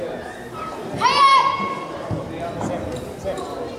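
A boy's karate kiai: one short, high-pitched shout a little over a second in, rising at the onset and then held briefly, shouted during the kata Taikyoku Nidan. Bare feet thud on the wooden hall floor under a murmur of voices echoing in the hall.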